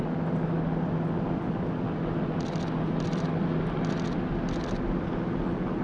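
Steady engine drone with a constant low hum. Four short high chirps come between about two and a half and four and a half seconds in.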